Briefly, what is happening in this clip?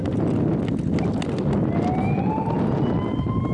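A siren wailing slowly.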